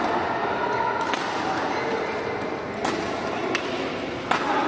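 Badminton rally: four sharp racket hits on the shuttlecock, unevenly spaced, ringing in a large sports hall over a murmur of voices.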